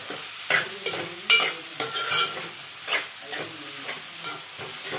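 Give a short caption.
A metal spoon stirs chopped beans frying in a metal pot.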